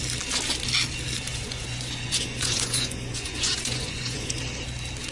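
Dry leaf litter crackling and rustling in scattered small clicks as a South African tiger snake moves its coils while gripping a striped skink, over a low steady hum.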